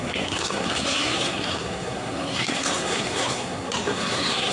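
Milk, egg yolk and oil poured from a bowl into a glass bowl of flour, then mixed into waffle batter: quiet trickling and stirring, with a few faint clicks.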